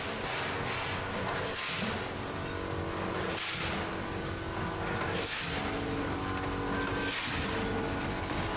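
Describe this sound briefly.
Automatic multihead-weigher packing machine running as it fills and seals snack packets.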